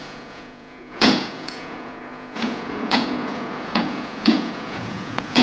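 Knife scoring a rolled sheet of peanut chikki into strips, its blade tapping and clicking against the rolling board: a series of irregular sharp taps, the loudest about a second in.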